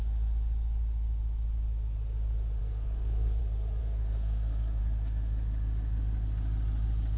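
2002 Chevrolet Corvette C5's 5.7-litre V8 idling steadily, a low even rumble heard from inside the cabin.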